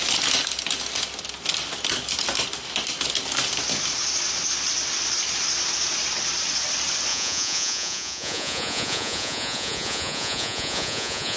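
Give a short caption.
Heavy rain and hail falling in a steady, dense hiss.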